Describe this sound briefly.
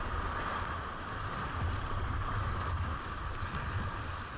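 Whitewater rapids rushing around a kayak on a creek running high at about 1,600 cfs, with scattered splashes of paddle strokes. Wind buffets the microphone with a low rumble.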